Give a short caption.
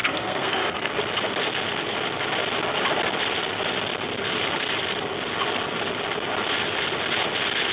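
Storm rain pelting a moving car, heard from inside the cabin: a loud, steady rush of driving and rain noise thick with many small sharp impacts on the body and windshield.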